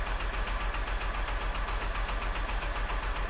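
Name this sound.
truck engine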